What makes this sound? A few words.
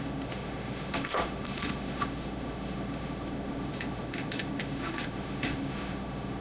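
bench scraper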